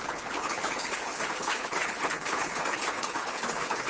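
Audience applauding: many hands clapping in a dense, steady patter at the close of a talk.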